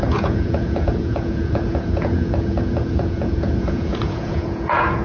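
Steady mechanical ticking, about five ticks a second, over a low steady hum. Near the end comes a sharp hard clack with a short ring, then a softer clack half a second later, as the acrylic menu stand is handled.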